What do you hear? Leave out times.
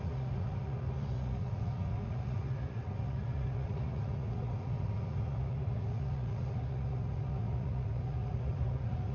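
Heavy engine running steadily at one even pitch, from the rail train's equipment as the threader car pulls welded rail off the cars.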